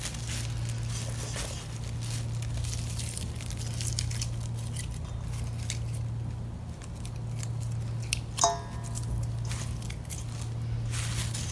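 A hand tossing sliced onions, diced potato and chopped herbs in a stainless steel bowl, making soft rustling and crinkling. One sharp ringing ping of the steel bowl comes about two-thirds of the way in, over a steady low hum.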